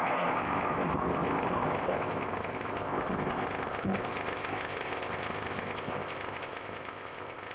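Road roller diesel engine chugging steadily at low revs, fading out slowly near the end.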